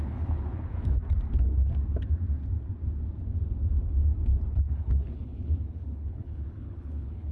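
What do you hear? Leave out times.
Wind rumbling on an action camera's microphone while riding a bicycle: a loud, steady low rumble.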